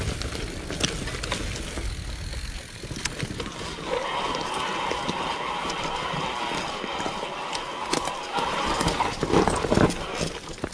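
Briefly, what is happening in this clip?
Mountain bike rolling over a rocky forest singletrack: tyre rumble with frequent clicks and knocks from the bike rattling over stones.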